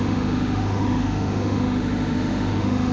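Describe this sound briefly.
Broderson IC-35 carry deck crane engine, just started, running steadily.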